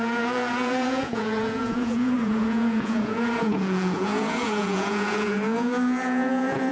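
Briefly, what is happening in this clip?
Rally car engine at hard throttle.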